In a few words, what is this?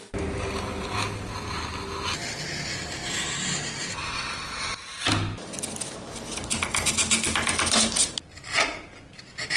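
wood chisel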